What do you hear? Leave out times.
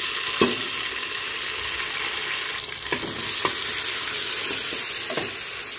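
Tomatoes and golden fried shallots sizzling in hot ghee in a pan, with a spatula stirring and knocking against the pan now and then.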